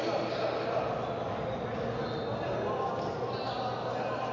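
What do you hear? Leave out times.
Players' voices calling out across a large indoor sports hall, with the thuds of a soccer ball being kicked on artificial turf, all echoing in the hall over a steady low hum.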